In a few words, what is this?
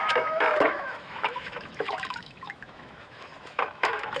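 rooster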